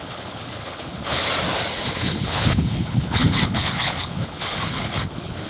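Garden-hose sprayer on its shower setting spraying water over a muddy RC monster truck and the grass around it: a hiss that gets louder about a second in and surges unevenly as the spray moves. Wind rumbles on the microphone underneath.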